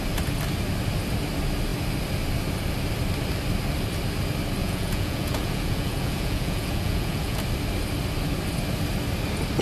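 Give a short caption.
Airbus A380 cabin noise while taxiing: a steady low rumble of the engines and airframe.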